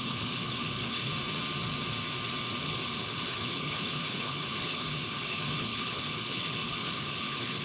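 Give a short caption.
Small motorised grinding stone running at speed with a steady high whine and hiss, while the tip of a 1.0 mm drill bit is held against the stone to resharpen it.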